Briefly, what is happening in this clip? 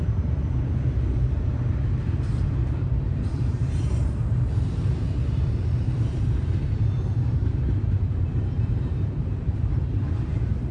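CSX freight train cars rolling past with a steady low rumble of steel wheels on the rails, and a couple of brief high wheel squeals.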